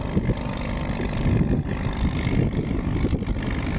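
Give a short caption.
Half-VW engine of a Legal Eagle ultralight droning as the aircraft flies past, with heavy wind buffeting on the microphone.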